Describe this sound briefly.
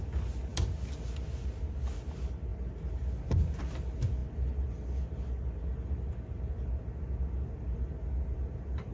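Steady low rumble with a few sharp knocks and clicks.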